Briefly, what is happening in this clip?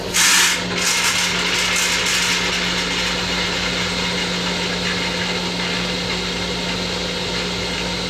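Long Island Rail Road M7 railcar toilet flushing.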